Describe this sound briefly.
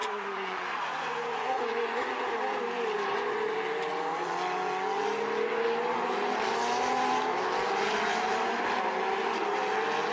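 Several Ferrari 488 and 458 Challenge race cars with V8 engines passing in a pack, their overlapping engine notes rising and falling as they rev and shift through the gears.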